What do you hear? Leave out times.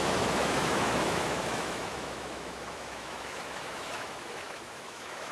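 Ocean surf washing.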